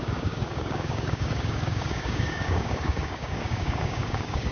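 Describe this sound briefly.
Riding a motorbike through city traffic: a steady low rumble of engine and road noise.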